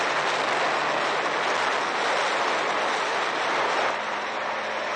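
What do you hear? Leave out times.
Motorcycle riding at road speed, the engine running steadily under heavy wind rush on the camera.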